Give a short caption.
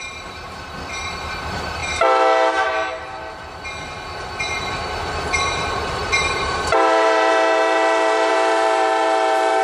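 CSX GP40-2 diesel locomotive's multi-note air horn sounding the grade-crossing signal: two long blasts, a short one and a final long one.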